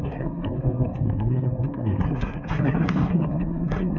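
Heavy rain pelting the camera and rain gear up close: a steady low rumble peppered with many sharp drop hits.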